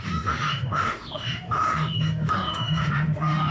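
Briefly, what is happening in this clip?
A gamecock's wings beating in quick, repeated bursts as it leaps and strikes at a hanging target, with sharp knocks among the flaps.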